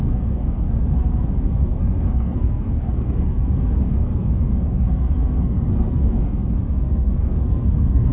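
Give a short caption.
Steady low rumble of a vehicle's engine and tyres while driving through a road tunnel, heard from inside the cabin.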